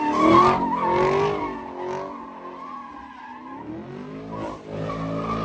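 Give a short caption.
Car engines revving hard up and down, with tires squealing and spinning as the cars slide in donuts on wet pavement. There are several louder surges along the way.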